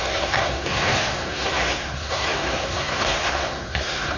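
A hand rubbing dampened coarse semolina around a wooden dish in circular strokes: a soft gritty rustle that swells and fades with each sweep, with a small click about half a second in. The moistened grains are just beginning to clump together.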